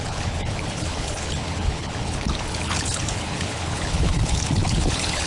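Water splashing and trickling as a wet cast net is lifted out of the water by someone wading, water running off the mesh; the splashing picks up about halfway through.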